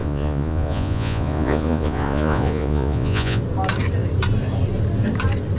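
Diced steak sizzling on a hibachi steel flat-top griddle, with metal spatulas scraping and clicking against the steel as the meat is stirred, over a steady low hum.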